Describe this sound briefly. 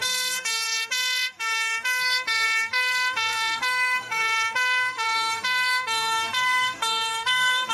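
Fire engine two-tone sirens sounding hi-lo, the high and low notes alternating in a fast, steady rhythm.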